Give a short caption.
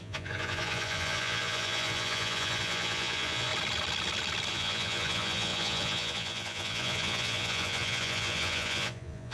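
Wood lathe humming.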